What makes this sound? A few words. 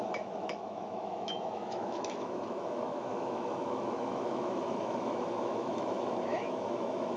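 blacksmith hammer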